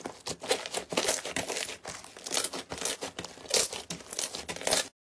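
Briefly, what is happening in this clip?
Slime being stretched and squeezed by hand, giving dense sticky crackling and tearing clicks.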